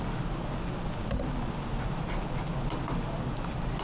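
A few sharp computer mouse clicks, one about a second in and a quick pair near three seconds, over a faint steady hum.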